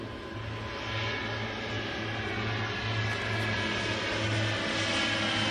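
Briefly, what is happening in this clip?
de Havilland Canada DHC-6 Twin Otter's twin PT6A turboprops passing low overhead on approach.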